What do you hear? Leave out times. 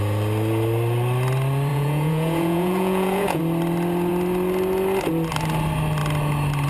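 BMW K1300R's inline-four engine heard from the rider's seat.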